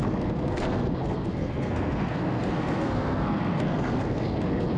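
Wind buffeting the action camera's microphone on a moving road bike: a steady low rumble with small clicks scattered through it.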